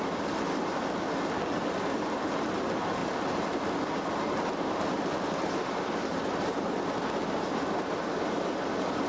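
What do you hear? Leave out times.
Steady running noise in the cab of a British Rail Class 87 electric locomotive travelling at speed, heard from the driving cab.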